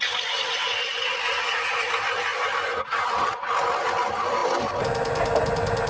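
A lathe gouge cutting the face of a wooden bowl blank spinning on a Nova Neptune lathe: a steady hissing shave over a steady hum, dipping briefly twice a little past the middle. Near the end the tool is off the wood and a rapid, even ticking takes over.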